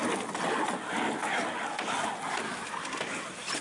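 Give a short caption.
Skateboard wheels rolling over skatepark ramps, broken by sharp clacks of the board popping and landing during tricks.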